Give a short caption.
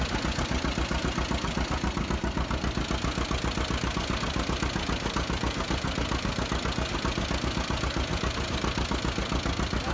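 Vintage John Deere two-cylinder tractor engine running steadily at low speed, with evenly spaced firing pulses.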